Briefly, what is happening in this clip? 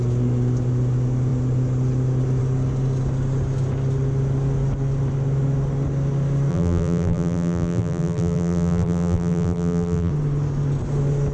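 Honda Civic EF2's single-carburettor D15B 1.5-litre four-cylinder engine running under load, heard from inside the cabin.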